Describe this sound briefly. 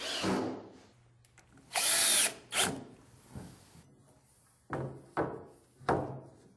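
Power drill-driver running in short bursts, spinning up and down as it drives screws that fasten hidden deck clips to wooden deck boards.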